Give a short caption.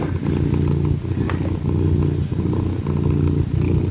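Domestic cat purring steadily, a low continuous rumble: a mother cat purring while her kittens nurse.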